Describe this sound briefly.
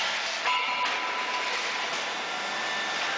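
Steady whine and hiss of running machinery: several high tones held over a rushing noise.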